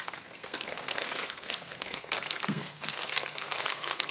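Paper being handled and crumpled: a continuous run of quick crinkles and crackles.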